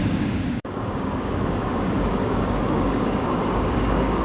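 Steady car road noise heard inside the cabin, a low rumbling hiss with no distinct events, broken by a sudden brief gap in the sound just under a second in.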